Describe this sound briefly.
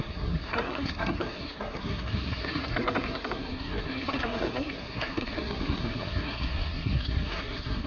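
Mountain bike rolling fast down a dirt trail: a steady rumble of tyres on the ground, with frequent knocks and clatters as the bike hits bumps and roots.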